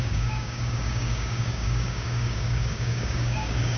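Steady low hum of store background noise, with no distinct event standing out.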